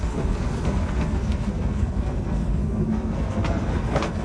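Lisbon Remodelado tram running along its street track, heard from inside the car: a steady low rumble of wheels on rail with a few scattered clicks and knocks.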